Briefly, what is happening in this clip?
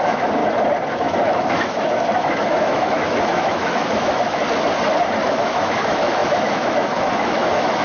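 Wooden threshing mill running steadily as sheaves are fed into its drum: a loud, even, rattling drone that doesn't let up.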